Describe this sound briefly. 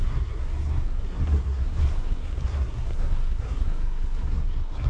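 Wind buffeting the microphone in a steady low rumble, over the hum of cars idling in stopped traffic on a snow-covered road.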